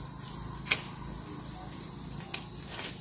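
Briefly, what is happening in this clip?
Insects chirring steadily at a single high pitch, with a few sharp clicks scattered through.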